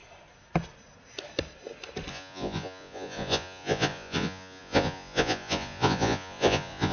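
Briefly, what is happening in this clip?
Typing on a computer keyboard.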